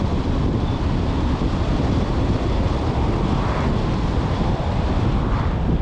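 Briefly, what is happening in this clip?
Steady low rumble of wind and road noise from a car driving along a road, with a faint high whine on top.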